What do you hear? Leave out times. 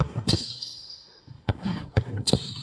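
Basketball dribbled hard on a hardwood court, several quick bounces in short runs, with brief high-pitched sneaker squeaks on the floor as the dribbler stops and plants his feet.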